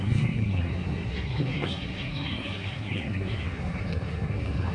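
Small birds chirping in quick short calls over a steady low outdoor rumble. Near the end a faint steady whine from the RC boat's motor comes in.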